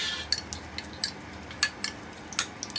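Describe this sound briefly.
Metal spoon and wok spatula clinking and tapping against a porcelain bowl and a wok.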